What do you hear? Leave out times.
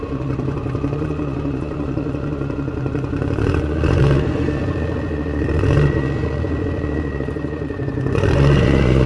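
An engine running, its pitch swelling and falling several times as if revving, with a high whine gliding up and down above it.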